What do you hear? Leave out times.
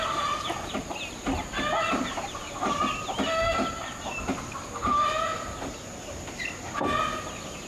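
Chickens clucking.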